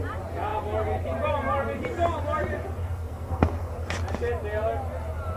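Players and spectators calling out on the field, heard as distant shouting voices over a steady low hum, with one sharp thud a little past the middle.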